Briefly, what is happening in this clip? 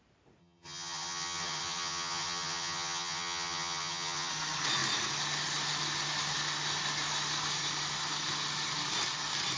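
Small LEGO Power Functions electric motor running steadily and turning the model's plastic Technic gears, a continuous whir.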